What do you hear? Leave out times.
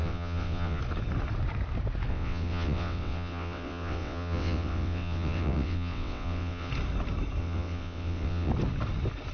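Ibis Ripley V4 mountain bike rolling along a dirt and rock trail, heard from an action camera riding with it: wind buffeting the microphone over the rumble of the tyres, with rapid clicks and rattles from the bike on rough ground.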